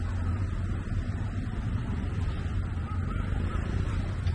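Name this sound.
traffic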